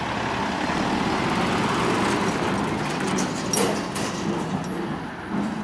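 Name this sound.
diesel truck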